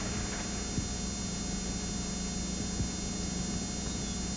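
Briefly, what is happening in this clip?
Steady electrical hum with faint hiss, the background noise of an old off-air tape recording. No clear sound event stands out.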